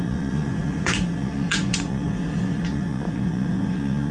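A few sharp plastic clicks and taps from handling makeup brushes and an electric brush cleaner: one about a second in, two close together shortly after, and two fainter ones later. A steady low hum runs underneath.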